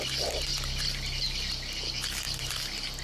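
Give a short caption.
Wildlife ambience: a steady high-pitched animal chorus over a low hum.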